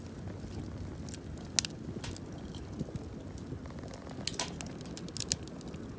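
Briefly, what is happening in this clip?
Wood fire crackling.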